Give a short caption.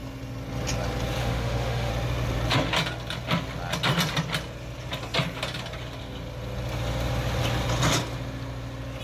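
Diesel engine of a Sumitomo SH75U tracked excavator running steadily as it digs wet field soil, with repeated sharp knocks and clanks.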